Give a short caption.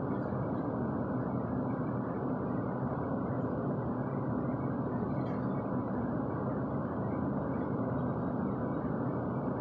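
A steady rushing noise with no rhythm, like a fan or other constant background hum, broken by a few faint short knocks.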